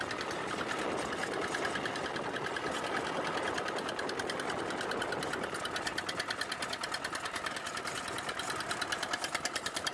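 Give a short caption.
Two-wheel walk-behind tractor's single-cylinder diesel engine running steadily with fast, even firing pulses as it pulls a rotary tiller through wet paddy mud.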